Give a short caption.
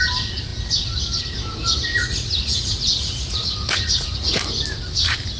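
A morning chorus of many small birds chirping and calling at once in a dense, high-pitched, overlapping stream, with scattered lower calls from other birds now and then.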